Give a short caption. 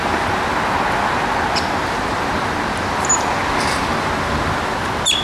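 Steady hiss of rain.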